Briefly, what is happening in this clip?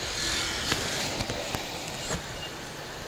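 Traffic noise heard from a moving motorcycle: steady engine and wind rush.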